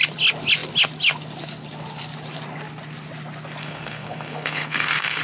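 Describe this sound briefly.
Dry fallen leaves crackling and rustling as two basset hound puppies wrestle in them.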